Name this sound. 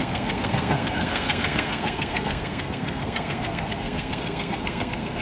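train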